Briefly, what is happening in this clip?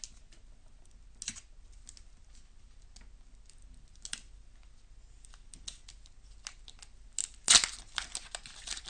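Foil Pokémon trading-card booster pack being crinkled and torn open by hand.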